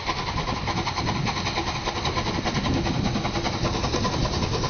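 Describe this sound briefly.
Rebuilt Bulleid Battle of Britain class steam locomotive 34059 working a train.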